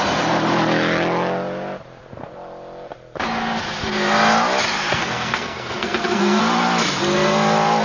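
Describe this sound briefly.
Subaru rally car's turbocharged flat-four engine revving hard through the gears at speed. The pitch climbs and drops back with each shift.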